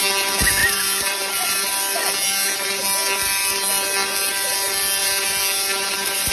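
Tesla coil firing continuously, its lightning-like spark discharges making a loud, steady electric buzz, with a few sharp crackles within it.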